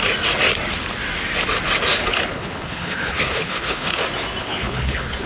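Knife and fingers cutting and peeling the thin membrane from a raw goat carcass: irregular soft wet clicks and small tearing sounds.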